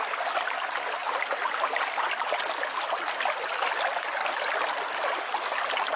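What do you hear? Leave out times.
Shallow forest stream flowing and babbling over rocks and stones: a steady, bright rush of water with little low rumble.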